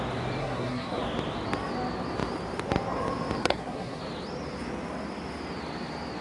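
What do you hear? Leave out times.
Steady background hiss of ambient room noise.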